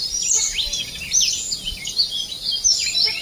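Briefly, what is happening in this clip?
Dawn chorus of many small birds chirping and calling at once, a dense twitter of short high notes.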